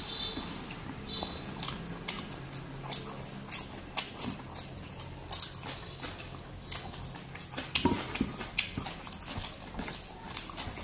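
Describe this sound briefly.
Close-up eating sounds: a person chewing rice and vegetables with crunches and wet mouth clicks, and fingers mixing rice on a steel plate. Many short clicks and smacks run all through.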